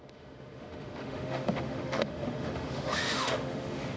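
A thin steel BOA lace is pulled through a snowboard boot's plastic lace guides: a rubbing, sliding noise that grows louder, with a few small clicks and a short zip as the cable runs through a guide about three seconds in.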